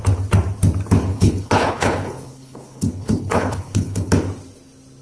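Stone pestle pounding garlic cloves and green chilli in a stone mortar: two runs of quick sharp knocks, about five a second, with a pause of about a second between them.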